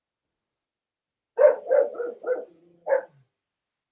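A dog barking: four quick barks, then one more about half a second later.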